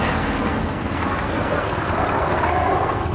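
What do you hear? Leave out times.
Rolls-Royce Merlin V12 piston aero engines of a warbird passing in a flypast, running steadily and loud. The engine note drops in pitch as it goes by, with a sweeping, phasing sound as it passes.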